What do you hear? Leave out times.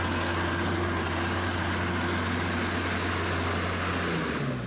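Case 85XT skid steer's four-cylinder Cummins diesel running hard as the loader drives and pushes into a dirt pile.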